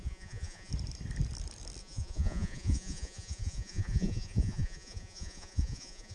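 Water sloshing and lapping close to the microphone at the waterline, in irregular low pulses, with a faint hiss above.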